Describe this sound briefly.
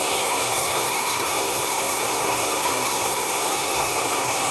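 Hand-held hair dryer running steadily, blowing onto a fabric seat seam at close range: a constant rush of air over a low motor hum.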